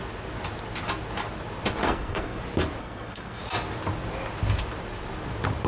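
Handling noise from a Fractal North PC case: a few sharp clicks and knocks as cables are pushed and pulled at the back panel, then a couple of duller thumps as the case is shifted on the desk.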